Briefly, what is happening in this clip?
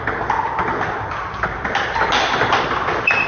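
Table tennis rally: the celluloid ball clicking back and forth off the paddles and a JOOLA table in quick, irregular knocks.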